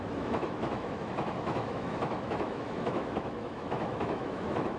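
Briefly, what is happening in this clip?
Nankai electric commuter trains running along the platform: a steady loud rumble of wheels on rails with clatter over the rail joints.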